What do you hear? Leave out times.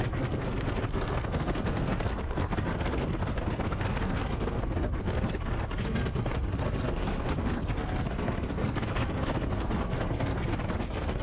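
Steady, loud wind buffeting the microphone on a bass boat running at wide-open throttle at 60 to 75 mph, over the rush of water along the hull and a Mercury Pro XS outboard running at about 5,700 rpm.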